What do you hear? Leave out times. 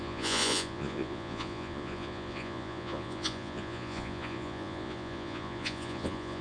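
A man eating spaghetti.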